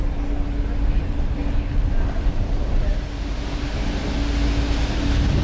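Bus in motion, heard from its upper deck: a steady low rumble of engine and road with a constant droning hum.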